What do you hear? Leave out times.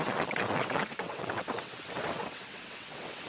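Wind rushing over the microphone and skis sliding and hissing on snow during a downhill run.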